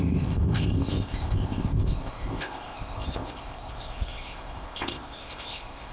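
Metal barbecue tongs clicking and clinking against a gas grill's grate and a glass baking dish as chicken drumsticks are laid on the grill. There are several sharp, briefly ringing clinks, spread out.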